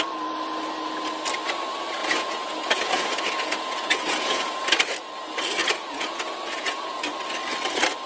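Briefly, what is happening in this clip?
JCB tracked excavator working, its engine and hydraulics giving a steady whine.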